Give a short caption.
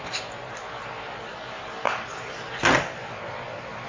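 Paint containers and mixing tools being handled on a work table while acrylic paint is mixed: a sharp click, a knock.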